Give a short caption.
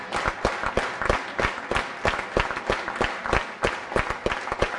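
Audience applauding, clapping together in a steady rhythm.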